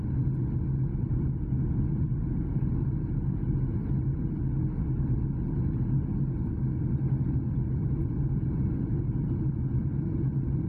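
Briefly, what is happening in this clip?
Jet airliner cabin noise in flight: a loud, steady, low rumble of the engines and rushing air, unchanging in pitch or level.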